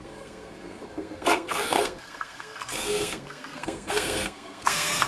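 Cordless drill-driver with a Phillips bit running in several short bursts, each under half a second, backing out the screws that hold a mixer motor's metal end plate.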